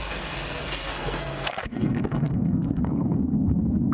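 Water rushing and splashing into a capsizing boat-escape simulator's cabin. About two seconds in, the sound cuts abruptly to a muffled low underwater rumble with small bubbling ticks as the cabin goes under.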